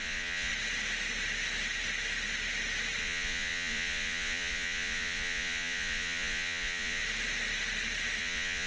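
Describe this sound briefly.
Pipistrel Alpha Trainer light aircraft in cruise: the Rotax 912 flat-four engine and propeller run at a constant steady drone under a loud rush of airflow over the wing-mounted microphone.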